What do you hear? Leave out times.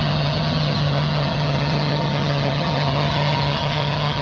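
Farm tractor's diesel engine running under load, hauling a trolley heaped with sugarcane.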